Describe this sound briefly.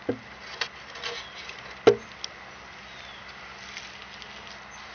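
Wooden beehive inner cover being pried loose and lifted off.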